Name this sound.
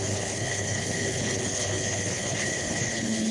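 angle grinder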